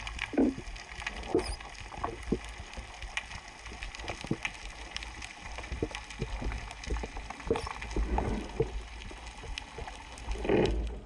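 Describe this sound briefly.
Underwater sound heard through a waterproof camera housing: a low steady water rumble scattered with many short clicks and crackles.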